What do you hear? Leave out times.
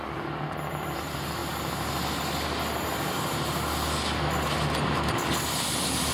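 Yellow diesel service railcar running by on the main line.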